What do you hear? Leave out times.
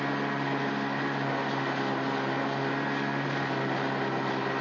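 Marine engine running at speed at a nearly steady pitch, over constant rushing water and wind noise, heard from aboard a moving boat.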